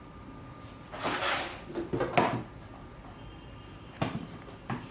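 Kitchen gadgets handled on a tabletop: a scraping rush about a second in, then a few knocks, and two sharp clicks near the end.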